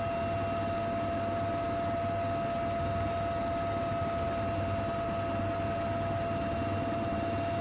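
Marine Corps helicopter's twin turboshaft engines and rotor running steadily in flight, heard from aboard: a constant high whine over a low drone.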